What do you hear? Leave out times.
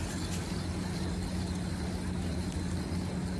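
A steady, low mechanical hum.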